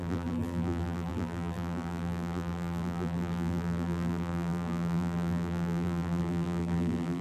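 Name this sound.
rumble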